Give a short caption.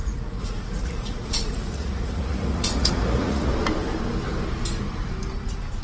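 Several scattered clinks of chopsticks and a ceramic soup spoon against a noodle bowl while eating, over a steady low background hum.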